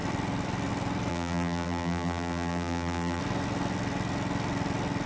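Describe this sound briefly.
Engine of a homemade hydraulic well-drilling rig running steadily under load while the drill bores down, with a constant hum and a fast, even low throb.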